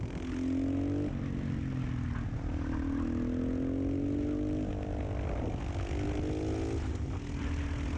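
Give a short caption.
Husqvarna SM 610 supermoto's single-cylinder four-stroke engine pulling hard, its pitch rising several times as it accelerates through the gears.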